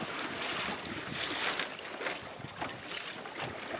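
Water splashing and slapping against the hull of a small sailing dinghy under way, with wind buffeting the microphone; the splashing swells loudest about one and a half seconds in.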